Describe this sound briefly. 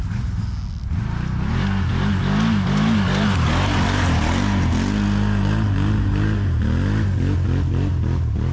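ATV engine running steadily.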